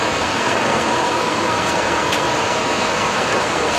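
Steady rush of engine and airflow noise on an Airbus A340-600 flight deck during the takeoff run at takeoff thrust, with a faint steady whine over it.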